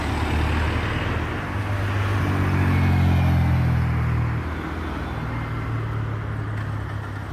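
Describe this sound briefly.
Road traffic passing close by, cars and a truck going by one after another, each swelling and fading away.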